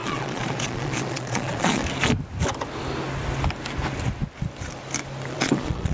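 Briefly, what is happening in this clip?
A knife cutting and scraping through a cod on a wooden filleting board in short, irregular strokes.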